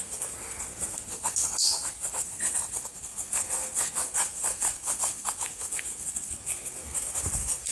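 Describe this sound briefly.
Ballpoint pen scratching faintly on notebook paper in quick shading strokes.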